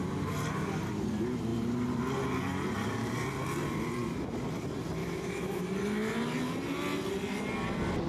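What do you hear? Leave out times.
Dirt-track race car engine.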